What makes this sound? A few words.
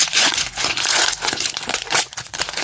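foil wrapper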